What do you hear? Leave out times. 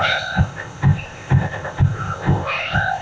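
A cat meowing, three drawn-out meows that rise and fall in pitch.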